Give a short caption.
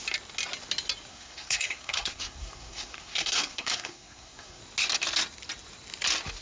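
Iron harvest sickles clinking and knocking together as they are gathered into a pile, with dry wheat straw rustling and crackling as it is bound around them. The clicks come irregularly throughout.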